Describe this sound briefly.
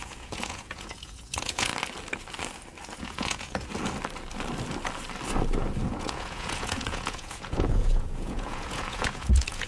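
Blocks of gym chalk crunching and crumbling, a dense run of irregular crackles and crinkles.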